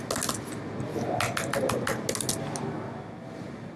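Typing on a computer keyboard: two short runs of keystrokes in the first three seconds or so, then the keys stop.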